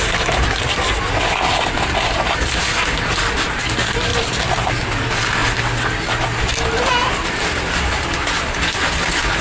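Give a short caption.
Newspaper rustling and crinkling in short scattered bursts as it is folded and pressed around a mug by hand, with a few bird calls faint in the background.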